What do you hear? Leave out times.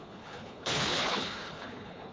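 Blows against a vending machine.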